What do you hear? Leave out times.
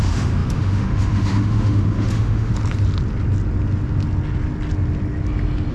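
A motor running steadily.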